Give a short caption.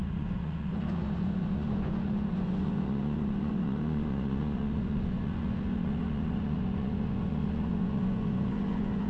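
Motorcycle engine running steadily while riding along, its pitch rising and falling slightly as the throttle changes.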